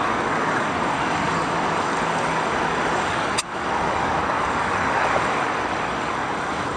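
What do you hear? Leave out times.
Steady jet engine noise from a Japan Airlines Boeing 777-300 taxiing.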